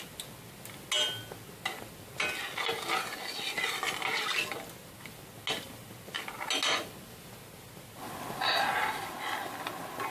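A spoon stirring in a metal saucepan of candied orange peel in sugar syrup: a series of sharp clinks and knocks against the pan, the loudest about a second in and a quick double clink near seven seconds, with scraping in between.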